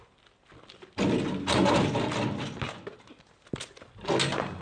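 A basketball thudding against a portable hoop's backboard and rim, with the hoop rattling and the ball bouncing on a concrete driveway: several sharp knocks and a longer loud rattle from about a second in.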